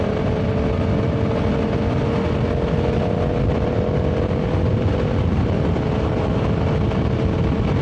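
Sport motorcycle engine holding a steady note at cruising speed, with heavy wind rush over it. The engine note dips slightly about five and a half seconds in.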